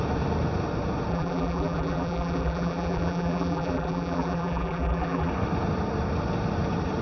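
Steady road and engine noise heard inside the cabin of a moving vehicle: a low, even rumble of tyres and engine.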